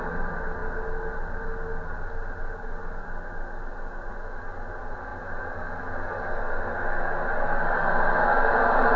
Jasonys, Lithuania, inner sounds of viaduct
contact microphones on metalic constructions of abandoned viaduct